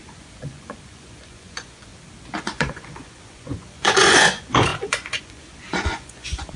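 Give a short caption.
Scattered small clicks and clacks of a turret reloading press being worked to seat a primer in a .357 Magnum case.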